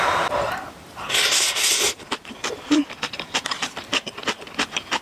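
Ramen noodles slurped up in two long pulls, then chewed with many quick small mouth clicks and smacks.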